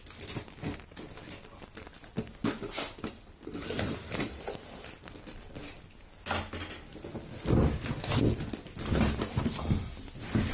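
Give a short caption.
Long cardboard shipping box being cut and opened by hand with a knife: irregular scraping and rustling of cardboard and tape, with scattered knocks.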